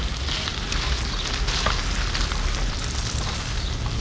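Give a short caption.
Wind and handling noise on a moving camera's microphone: a steady low rumble with scattered crackling.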